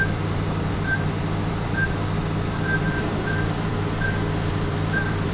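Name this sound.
patient monitor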